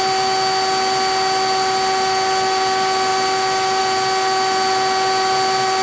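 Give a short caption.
CapSpray HVLP turbine sprayer running steadily, a high whine over rushing air, as a Titan Maxum II gun sprays BIN shellac-based primer.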